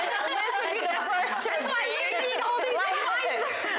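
Speech: several voices talking over one another, with no clear single speaker.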